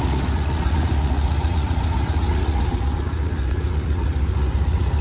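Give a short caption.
1956 Volkswagen Beetle's air-cooled flat-four engine running on a cold start.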